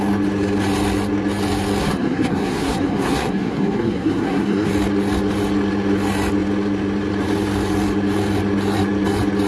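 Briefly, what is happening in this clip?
Wood lathe running with a steady hum while a hand-held turning tool cuts into a spinning oak handle blank: a continuous rasping cut as shavings peel off, turning down the tang end of a trowel handle.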